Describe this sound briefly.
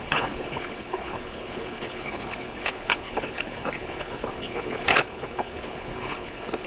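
Scattered small clicks, ticks and clatter of a screwdriver taking Phillips-head screws out of a car instrument-cluster bezel and gauge housing, with loose screws and parts set down on a wooden table, over a faint steady hum.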